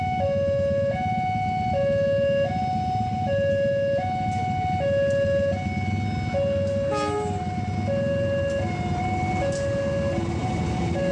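Level-crossing alarm sounding its two-tone warning, stepping between a lower and a higher tone about every three-quarters of a second, over the low rumble of a diesel-hauled passenger train approaching and passing. A brief horn blast about halfway through, as the locomotive reaches the crossing.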